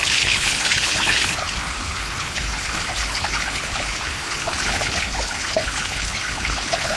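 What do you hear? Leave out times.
Water trickling and splashing steadily into a small pond.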